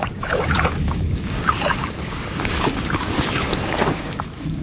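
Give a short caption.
Water splashing and sloshing as a netted pink salmon is handled in the shallows and lifted out, with irregular small splashes and drips.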